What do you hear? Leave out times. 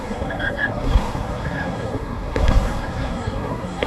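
Longboard wheels rolling on an asphalt path: a steady rumble broken by a few sharp knocks.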